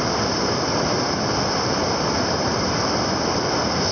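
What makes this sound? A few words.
river rapid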